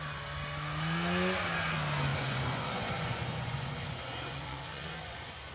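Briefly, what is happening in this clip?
Vintage John Deere 340 snowmobile's two-stroke engine running at changing throttle, its pitch rising and falling as it revs. It fades as the sled rides away.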